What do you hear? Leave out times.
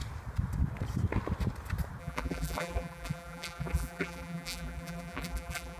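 Tennis balls struck by rackets in a rally.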